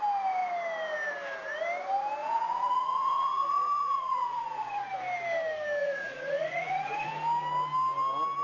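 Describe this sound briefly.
A wail siren.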